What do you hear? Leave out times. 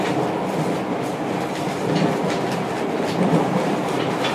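Running noise heard inside the motor car of a JR Kyushu 303 series electric train: a steady rumble of wheels on rail with a faint steady hum from the drive.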